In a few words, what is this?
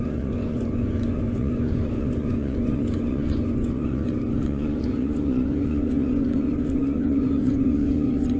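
engine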